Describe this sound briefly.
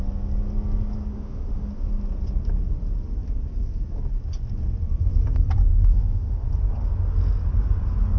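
Inside the cabin of a BMW 3 Series (E46) on a wet road: a deep engine and road rumble, with the engine note rising and falling as the revs change, and a few sharp clicks.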